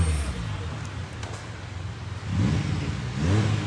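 Motorcycle engine being revved with short throttle blips, its pitch rising and falling with each one: a rev dying away at the start, then two quick revs about a second apart near the end.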